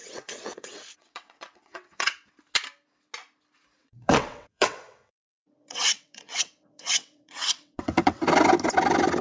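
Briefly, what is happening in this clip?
A series of handwork sounds on drywall: scattered knocks and clicks.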